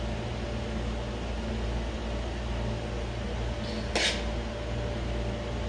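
Steady low hum of a fan or appliance motor, with a short hissing scrape about two-thirds of the way through.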